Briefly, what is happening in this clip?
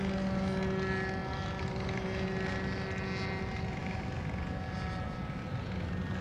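Nitro (glow-fuel) engine and propeller of a radio-controlled airplane droning steadily overhead in flight.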